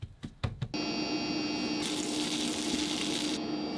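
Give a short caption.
A few light taps and pats as seasoned flour is worked onto raw salmon fillets.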